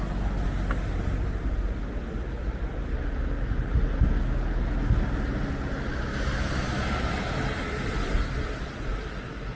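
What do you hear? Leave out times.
City street traffic, with cars driving past.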